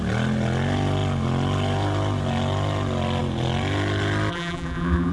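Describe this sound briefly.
ATV engine revving hard, rising and falling in pitch as the quad spins its wheels through deep mud.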